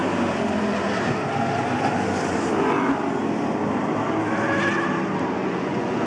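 Street stock race cars running at speed around the oval: a steady, loud engine din with the pitch rising and falling as cars sweep past.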